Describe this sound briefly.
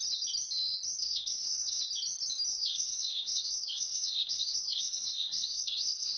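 Asian pied starling (jalak suren) singing a continuous, rapid run of high chirps and whistles with no pauses.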